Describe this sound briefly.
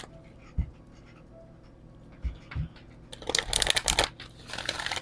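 A large oracle card deck being shuffled by hand.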